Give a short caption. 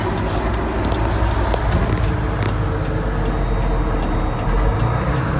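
Steady low hum of a JCB 3CX backhoe loader heard from inside its cab.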